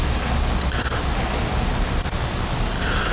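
Computer mouse clicks: three pairs of faint clicks about a second apart, over a steady low background hum.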